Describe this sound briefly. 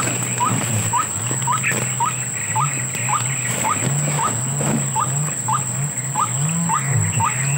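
White-breasted waterhen calling.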